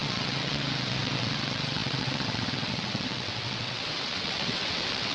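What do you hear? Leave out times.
Motorcycle being ridden: steady rushing wind noise over the microphone.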